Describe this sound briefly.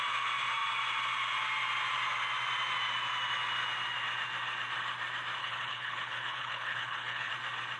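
ESU LokSound sound decoder in an HO-scale ScaleTrains GE AC4400CW playing the dynamic brake sound through the model's onboard speaker: a steady whine from the dynamic brake grid blowers over the running diesel.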